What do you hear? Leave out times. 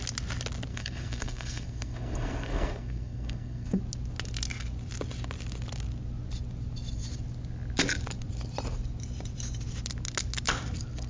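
Dyed gym chalk crushed and crumbled by hand: irregular crunching with sharp snaps as the chunks break apart, over a steady low hum.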